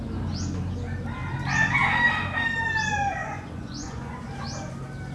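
A rooster crowing once, a long call starting about one and a half seconds in that falls in pitch at its end. Short high bird chirps repeat about twice a second behind it.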